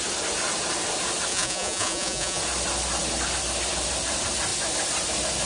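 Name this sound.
plasma cutter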